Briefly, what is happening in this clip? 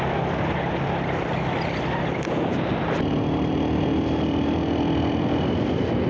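Steady rush of wind on the microphone and road noise from a moving vehicle.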